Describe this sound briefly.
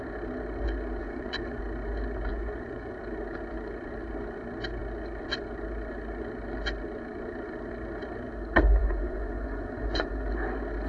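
Bicycle rolling along a paved trail with the camera mounted on the bike: steady tyre and road noise with wind rumbling on the microphone.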